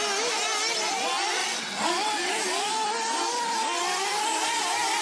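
Several nitro RC off-road cars' small engines buzzing and revving together, each pitch rising and falling as the cars accelerate and brake round the track. The sound dips briefly just before two seconds in.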